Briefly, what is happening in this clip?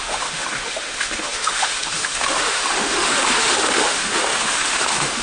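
Water trickling and pouring from a bamboo pipe into a bamboo-walled pool.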